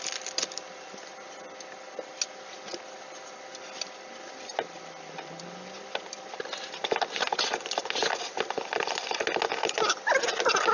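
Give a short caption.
Kitchen handling noises while cake batter is mixed.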